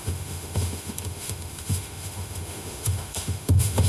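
A sheet of paper being folded and creased by hand against a tabletop: soft rustling and rubbing, with a sharp click a little over three seconds in and a dull thump just after.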